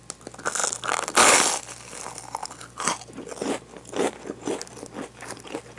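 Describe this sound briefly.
Close-miked bites into a crisp toasted cheese sandwich.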